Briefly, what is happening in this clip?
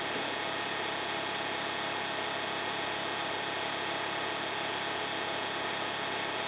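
Kubota RTV X1100C utility vehicle's three-cylinder diesel engine idling steadily after a cold start, heard close to the exhaust.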